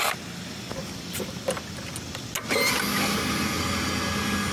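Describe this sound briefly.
A few short rattles.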